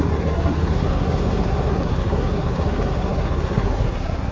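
Husqvarna GTH52 XLS garden tractor's Briggs & Stratton engine, just started on the key and idling steadily. Near the end it is switched off and winds down. It starts and stops cleanly on the ignition switch.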